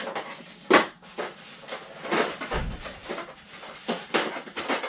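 Handling noise as a wide LiPo battery pack is pushed into the battery compartment of a foam RC jet fuselage: irregular scrapes, rustles and knocks, with a sharp knock about a second in and a dull thump near the three-second mark.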